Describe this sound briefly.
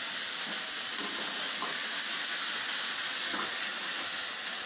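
Yogurt-marinated minced meat sizzling in oil in a nonstick frying pan as its water cooks off, with a spatula scraping and tapping the pan while it is stirred.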